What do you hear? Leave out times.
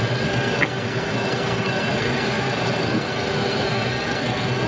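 Steady cockpit noise of an MD-80 airliner taxiing after landing: its rear-mounted Pratt & Whitney JT8D turbofans running at idle, heard as an even hum inside the cockpit.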